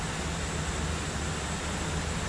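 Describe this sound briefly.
Jet airliner cabin noise in cruising flight: a steady, unchanging low hum and rush of engine and airflow noise, heaviest in the bass, with a faint thin high whine on top.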